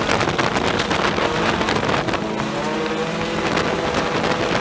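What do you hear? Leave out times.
A Ford Focus sport compact race car's four-cylinder engine, heard from inside the cockpit, running hard at race speed.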